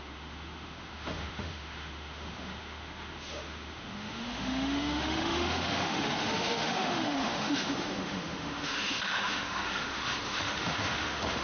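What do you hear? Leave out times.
CNG engine of a Peterbilt 320 garbage truck idling.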